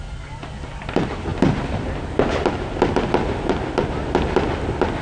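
Aerial fireworks bursting: a string of about a dozen sharp bangs at irregular intervals, starting about a second in, each followed by a short echo.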